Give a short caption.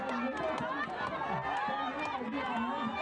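A large crowd of many voices talking and calling out at once, in a dense, unbroken babble.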